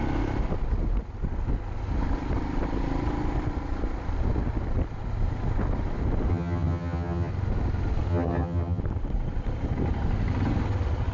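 Royal Enfield Himalayan's single-cylinder engine running as the motorcycle rides slowly through town streets, its note rising and falling a little, with a steady low rumble of wind on the microphone.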